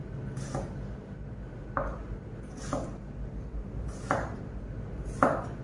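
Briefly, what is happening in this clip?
Kitchen knife slicing a yellow bell pepper on a wooden cutting board.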